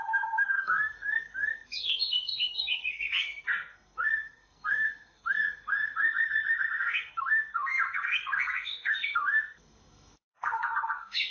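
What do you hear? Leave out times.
White-rumped shama singing: a long, varied run of fluted whistles, quick trills and harsh chattering notes, broken by a few short pauses.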